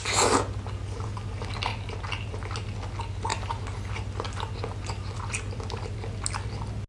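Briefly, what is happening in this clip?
Close-up chewing and mouth sounds of a man eating a chewy beef-tendon meatball.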